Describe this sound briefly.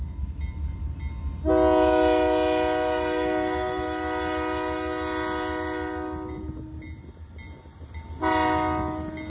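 Albany & Eastern diesel locomotive sounding its multi-chime air horn for a road crossing: a long blast, a short one, a long one.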